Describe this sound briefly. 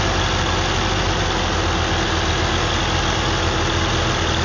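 Tractor diesel engines running hard under heavy load, straining to pull a loaded sugarcane trolley stuck in mud.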